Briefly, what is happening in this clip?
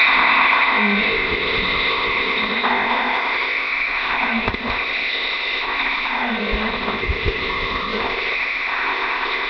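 Small open-wheel single-seater race car's engine heard from on board, revving up and dropping back again and again, about a dozen times, as it accelerates and brakes around the corners.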